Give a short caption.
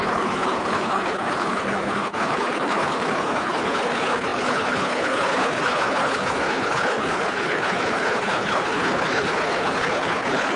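Onboard sound of a Factory Five race car at speed: loud, steady wind and road rush with the engine running underneath.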